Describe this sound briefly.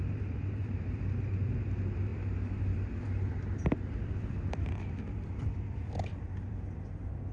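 Interior running noise of a Toei 5500-series electric train coming into a station and standing at the platform: a steady low hum under a broad rumble, with heavy rain crackling and ticking on the car's windows.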